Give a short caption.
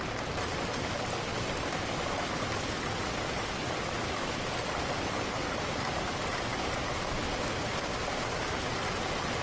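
Recorded rain ambience: steady rain falling, an even hiss dotted with the patter of single drops.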